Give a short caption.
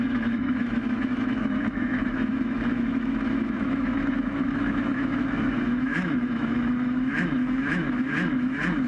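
Steady, loud running drone of a small race vehicle travelling at speed, recorded on board, with road and wind noise.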